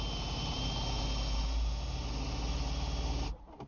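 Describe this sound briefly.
Ryobi cordless drill driving a windshield wire-cutout winder, its motor running steadily under load as it winds the cutting wire through the urethane, with a faint whine.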